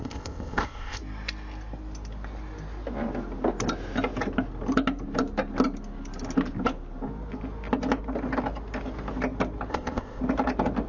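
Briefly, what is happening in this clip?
Hand ratchet with a socket extension clicking as the battery hold-down brace bolts are turned.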